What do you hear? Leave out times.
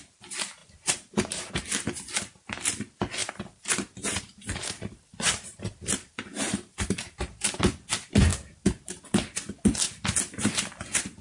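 Bare feet stomping on a loaf of white bread on a tile floor: a dense run of quick crackles and crinkles as the flattened bread and crust are crushed, with dull thumps of the footfalls.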